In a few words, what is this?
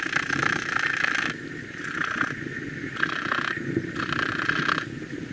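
scratch stylus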